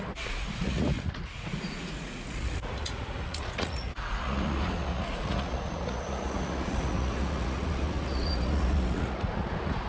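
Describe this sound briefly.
Inspired Fourplay street trials bike ridden over pavement and ledges: a steady rush of wind on the camera's microphone and tyre noise.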